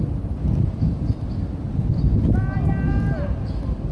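Low, uneven outdoor rumble. About two and a half seconds in, a distant person's voice calls out once, holding one pitch for just under a second before dropping at the end.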